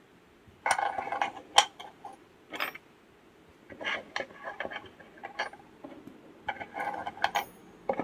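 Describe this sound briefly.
Small steel lino-cutter blades clinking and clicking as they are swapped in and out of a lino cutter's handle and laid down, in irregular clusters of light metallic taps with short pauses between.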